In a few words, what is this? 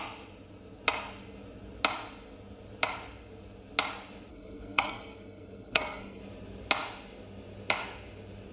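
metronome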